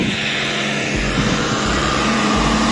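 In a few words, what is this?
vehicle engine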